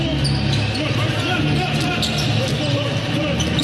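Basketball dribbled on a hardwood court, sharp bounces at uneven intervals over a steady hum of arena sound.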